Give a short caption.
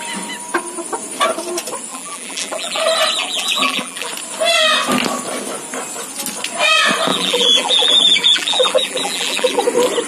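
Chickens clucking in short repeated calls.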